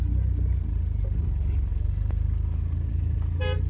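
Car engine and road rumble heard from inside the cabin while driving, steady and low. Near the end a brief single horn toot.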